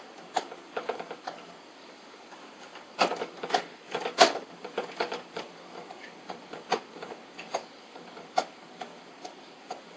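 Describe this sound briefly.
Scattered small clicks and taps of a Romex cable and its clamp being worked into the bottom of a metal breaker panel.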